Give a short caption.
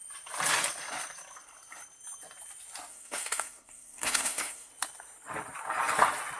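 Rustling and crunching of leaves and undergrowth in several bouts as a person moves and works among forest plants.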